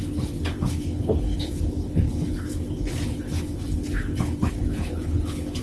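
Wooden spatula stirring chopped pumpkin leaves in a stainless steel electric frying pan: soft, irregular scraping and rustling, over a faint steady hum.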